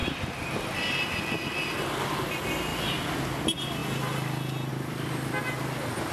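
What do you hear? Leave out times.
City road traffic with engines running and short car-horn toots now and then, over a background of voices. The sound changes abruptly a few times.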